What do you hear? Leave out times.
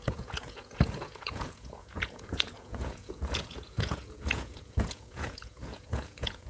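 Close-miked chewing and wet mouth smacking of a person eating mutton curry and rice, a dense run of irregular small clicks and smacks, with the squish of fingers mixing curry into rice on a steel plate.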